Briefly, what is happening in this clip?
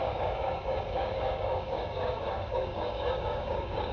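Model train running along the track, heard from a camera car riding on the layout: a steady whir and clatter of small wheels and motor on the rails.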